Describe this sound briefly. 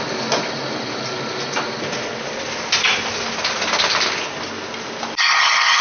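Scattered light knocks and clicks.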